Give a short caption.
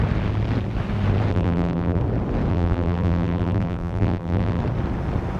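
DJI Phantom 2 quadcopter's electric motors and propellers humming steadily, heard close up from the GoPro mounted on the drone, with wind rushing over the microphone.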